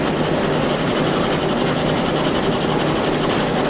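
Pencil scratching on drawing paper in a rapid, even run of short shading strokes.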